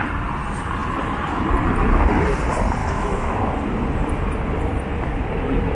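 City street ambience: a steady low rumble of traffic noise that swells briefly about two seconds in.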